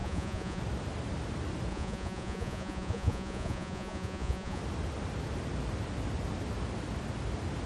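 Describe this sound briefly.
Pink noise: a steady, even hiss at a constant level, heavier in the low end than in the highs.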